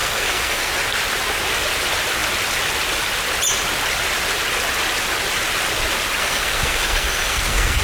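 Steady hiss of flowing creek water. A short high chirp sounds once about three seconds in, and low rumbles on the microphone come in near the end, louder than the water.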